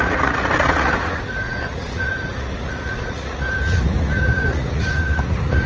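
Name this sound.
reversing alarm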